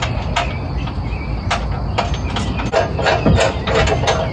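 Scattered light metallic clicks and knocks, some briefly ringing, from the new chrome rear bumper and its brackets and bolts being fitted to the car, most frequent in the second half.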